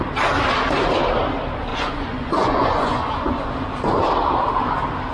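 Tennis ball struck back and forth in a rally: sharp racquet hits about one and a half to two seconds apart, the loudest near the end, each ringing on in the echo of an indoor air dome.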